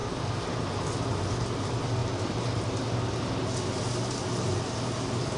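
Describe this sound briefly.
Restaurant ambience: a steady low hum with scattered sharp knocks and clinks of trays and tableware being handled.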